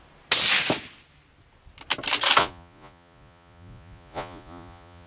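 A single shot from a suppressed bolt-action rifle about half a second in, dying away over about half a second, followed a second and a half later by a quick run of sharp metallic clacks and a lone click near the end.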